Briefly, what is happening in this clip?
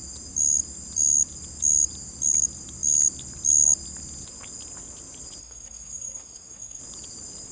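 Night-time insect chorus.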